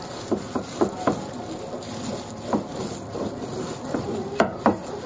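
Wooden rolling pin rolling out butter-roll dough over plastic wrap on a plastic cutting board: a steady rustle of dough and wrap, with irregular light knocks of the pin against the board, the sharpest near the end.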